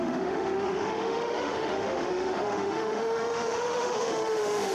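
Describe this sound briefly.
A pack of late model stock cars racing, several V8 engines running hard together.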